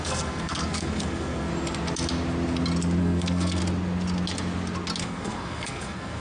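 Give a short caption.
Long-handled socket wrench loosening and turning out spark plugs, with repeated metal clicks and clinks of the tool, over a steady low hum.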